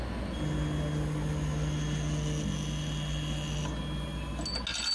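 TagWorks dog-tag engraving machine running with a steady mechanical hum and whine while it handles a freshly laser-engraved tag, ending in a quick clatter of clicks near the end.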